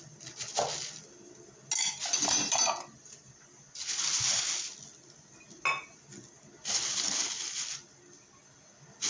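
A few knife strokes through an onion on a board covered with a plastic bag. Then several spells of plastic rustling and crinkling as the cut onion is gathered and the sheet is handled, with one sharp clink partway through.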